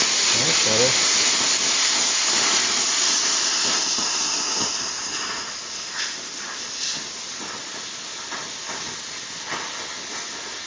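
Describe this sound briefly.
ArcCaptain Cut 55 ProLux air plasma cutter cutting through an aluminium bar.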